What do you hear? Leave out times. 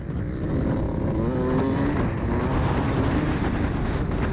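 Motocross bike engine running hard, its pitch rising and falling again and again as the rider revs through corners and straights, heard from on the bike itself.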